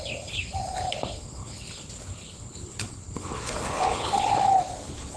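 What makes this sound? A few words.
bird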